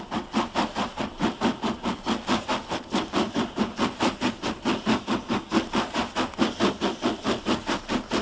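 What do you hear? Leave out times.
LMS 'Crab' 2-6-0 steam locomotive working hard up a 1 in 100 gradient with a goods train.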